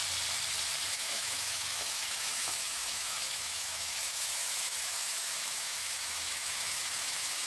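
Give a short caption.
Pomfret fish shallow-frying in hot oil in an open frying pan, a steady loud sizzle.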